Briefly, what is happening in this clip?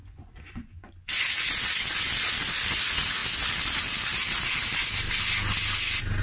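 Compressed-air blow gun on an airline hissing as it blows dust and grit out from between the bare key switches of a mechanical keyboard.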